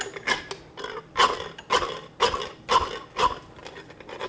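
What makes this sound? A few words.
dental file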